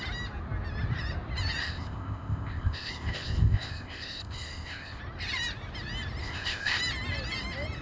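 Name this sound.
birds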